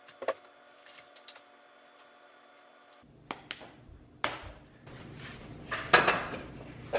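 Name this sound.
baking pan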